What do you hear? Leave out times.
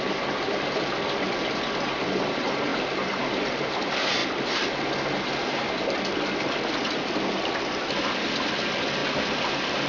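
Oxyhydrogen (HHO) gas bubbling steadily up through a tank of water from a submerged tube at about 12 litres a minute.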